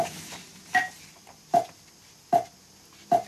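A metronome clicking steadily at about 76 beats per minute, five short pitched clicks roughly 0.8 s apart.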